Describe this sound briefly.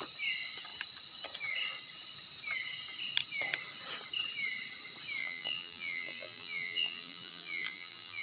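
Night insects.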